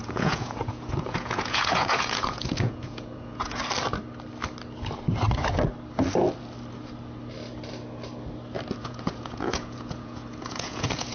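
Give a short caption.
Hands handling and opening plastic- and foil-wrapped trading card boxes and packs: irregular crinkling and rustling of the wrappers, with a couple of dull thumps as things are set down.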